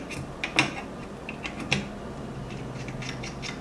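Small, irregular metallic clicks and scrapes of a Leica M10 hand grip being fitted against the camera's base while its screw is worked into the tripod socket, with a sharper click just under a second in.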